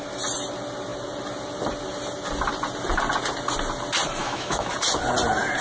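A kitchen knife being picked up from a gas stove top and handled at a plate of bread: a brief rustle under half a second in, then scattered clicks and knocks, two of them sharp in the second half, over a faint steady hum.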